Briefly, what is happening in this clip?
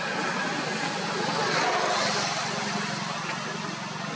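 Motor vehicles passing by.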